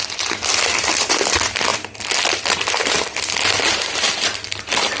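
Thin plastic packaging crinkling and rustling in the hands, irregular and crackly, as a plastic-wrapped bundle of small bags of diamond-painting drills is unwrapped and handled.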